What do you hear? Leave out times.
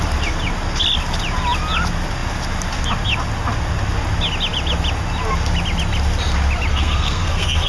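Young five-week-old brown leghorn and mixed-breed chickens cheeping in quick clusters of short, high chirps.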